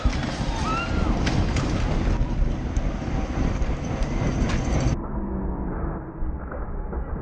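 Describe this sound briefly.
Wind buffeting the microphone of a bike-mounted action camera riding at speed in a bicycle race pack, a steady rumbling rush with tyre and road noise. Spectators' voices and shouts come through faintly behind it.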